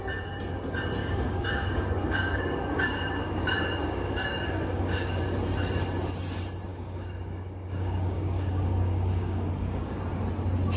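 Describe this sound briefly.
A crossing bell dings steadily as a Tri-Rail commuter train approaches. The train's horn sounds several short blasts.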